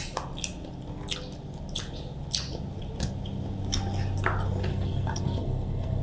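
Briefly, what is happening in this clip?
Close-up eating sounds from a seafood boil: wet chewing and squishes, with many short sharp clicks and crackles as shellfish shell is picked at and bitten.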